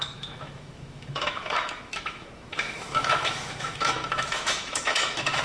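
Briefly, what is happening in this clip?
Hard plastic clicks and knocks of a 3D-printed motor-mount mock-up being handled and set against an LS V8 engine block.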